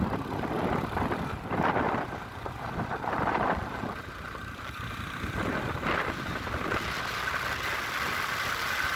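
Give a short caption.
Motorcycle engine running on the move, with wind buffeting the microphone.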